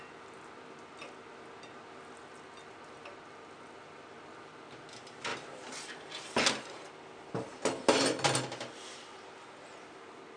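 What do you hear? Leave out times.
Kitchen handling sounds: a knife and cubes of thick fried tofu knocking on a plastic cutting board and a ceramic plate as the cubes are moved and set out. The knocks and clinks are scattered.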